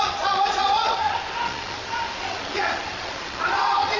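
Footballers shouting calls to each other on the pitch during an attack, with a loud shout near the end as the ball reaches the goalmouth.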